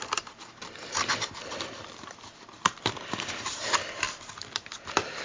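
Small plastic toy parts being handled and pressed together by hand: scattered clicks and taps with light rustling as a top piece is fitted on.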